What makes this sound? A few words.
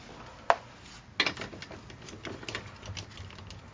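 ratchet wrench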